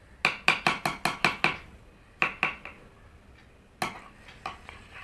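A metal spoon stirring liquid in a clear jar and clinking against its side. There is a quick run of about eight clinks, then a pair, then a single clink about three and a half seconds in.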